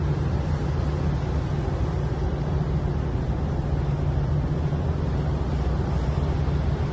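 Boat engine noise: a loud, deep, steady rumble with a low hum in it, from a vessel under way beside a large container ship.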